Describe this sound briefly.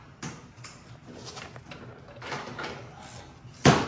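Scattered metal clanks, knocks and scraping from gloved hands and tools working at a pickup's front brake caliper and steering knuckle.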